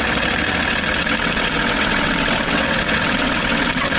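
Kubota KH-027 mini excavator's diesel engine running steadily at idle, with one sharp click about four seconds in.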